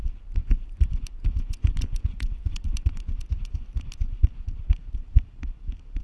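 Harness-mounted GoPro Hero3 jostled by a running giant schnauzer: rapid, irregular knocks and rattles of the camera and its mount, over low thumps from the dog's strides.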